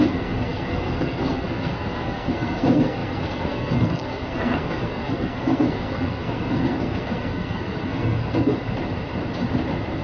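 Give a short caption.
Tobu 850 series electric train running, heard from inside the front car.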